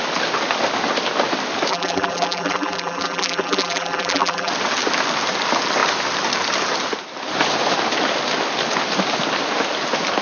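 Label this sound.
rain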